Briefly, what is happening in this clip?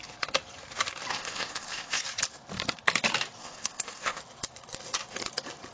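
Toy box and its plastic packaging tray being opened and the plastic Nerf scope, barrel and bipod attachments pulled out: a dense run of irregular sharp clicks, crackles and plastic clacks.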